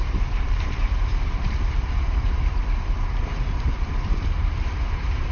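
Wind buffeting the microphone, a steady low rumble, with a faint steady high tone underneath.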